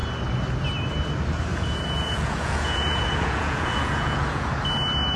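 A vehicle's reversing alarm: a single high-pitched beep about half a second long, repeating about once a second, over a steady low engine rumble.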